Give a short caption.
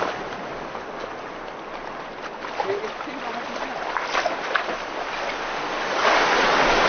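Ocean surf washing in over shallow water at the shoreline.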